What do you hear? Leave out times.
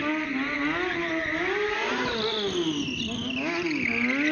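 Sport motorcycle engine revving up and down again and again under stunt riding, with tyre squeal rising and falling over it.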